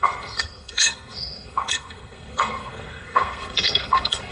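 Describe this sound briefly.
Small metal bolts and nuts clicking and rattling in a plastic hardware packet as they are picked out, with knocks from the rack being handled.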